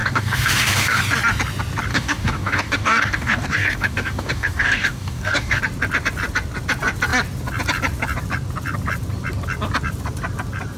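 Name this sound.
duck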